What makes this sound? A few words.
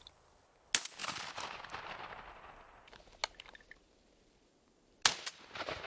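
shotgun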